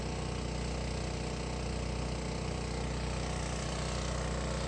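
A farm vehicle's engine running at a steady speed, a low, even drone that does not change.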